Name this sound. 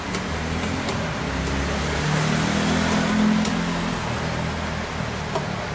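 metal plate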